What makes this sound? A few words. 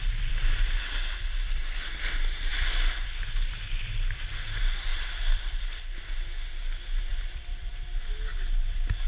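wind and snow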